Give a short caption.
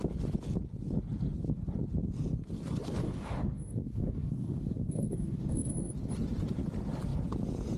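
Wind buffeting an action camera's microphone over the rumble and rattle of a mountain bike rolling along a rutted grassy singletrack, with scattered small knocks from the bike over bumps.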